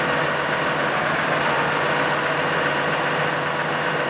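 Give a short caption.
Dodge 5500 bucket truck's engine running steadily at idle while the Versalift aerial lift's boom is operated.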